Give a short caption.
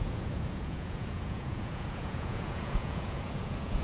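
Strong wind buffeting the microphone over the steady rush of surf breaking on an open beach.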